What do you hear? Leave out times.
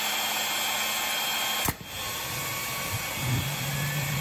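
Electric leaf blower blowing into a homemade turbojet's turbocharger compressor inlet to spin it up for starting.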